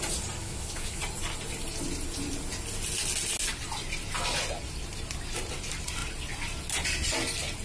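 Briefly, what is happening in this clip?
Masala broth simmering in a kadai, with scattered clinks, knocks and soft splashes as dry Maggi noodle cakes are dropped into it.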